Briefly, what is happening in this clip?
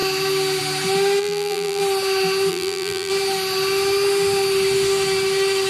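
Hyper Tough random orbital sander running steadily on the face of a wooden chopping board, a constant motor whine that holds nearly one pitch.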